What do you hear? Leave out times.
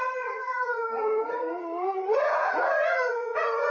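Alaskan Malamutes howling together at the TV.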